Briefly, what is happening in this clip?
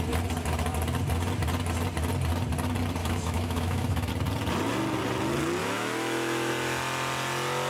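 Drag-racing car engine, loud throughout.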